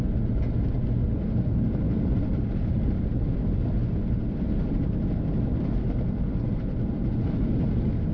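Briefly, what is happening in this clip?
Steady low rumble of a car driving slowly on a gravel road, heard from inside the cabin.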